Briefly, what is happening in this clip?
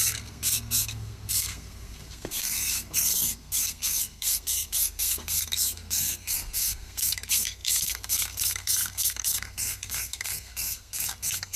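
Aerosol can of Rust-Oleum high-temperature primer spraying onto a steel wood stove, hissing in many short bursts.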